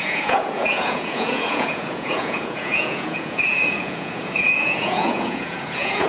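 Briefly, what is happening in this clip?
RC monster truck's motor and drivetrain whining, rising and falling in short sweeps with the throttle, with a few hard thumps as the truck lands off a jump and tumbles over.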